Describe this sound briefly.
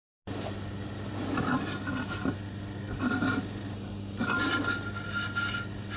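Clinks, taps and scrapes of aluminium sheet parts and small metal hand tools handled on a steel plate on a workbench, with a low steady hum through most of it.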